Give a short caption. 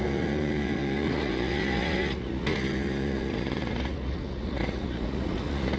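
Yamaha RX-King 135 cc two-stroke single-cylinder engine pulling under way, recently rebuilt after seizing.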